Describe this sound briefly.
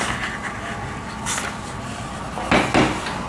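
Paper rustling and crinkling as a sheet of silicone release paper is peeled back from a mounted rice-paper painting and the stiff mounted sheet is handled. A few short crackles come first.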